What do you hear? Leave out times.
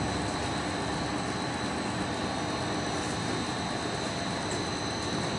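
FTPEG-1000 compound air-bubble film machine running: a steady mechanical hum and hiss with a constant high whine over it.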